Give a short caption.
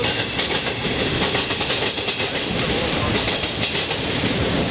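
Wheels of a BNSF intermodal train's trailer-carrying flatcars banging hard over a rail crossing diamond, a continuous loud rapid clatter of wheel impacts as the cars roll past.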